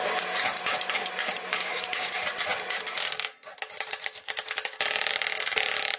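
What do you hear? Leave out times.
Two metal spatulas rapidly chopping and scraping ice cream against a steel cold plate, a dense run of clicks and scrapes.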